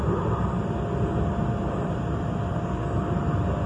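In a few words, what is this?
background noise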